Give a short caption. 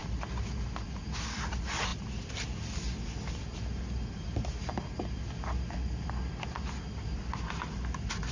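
Hands handling a CD and DVD package's paper.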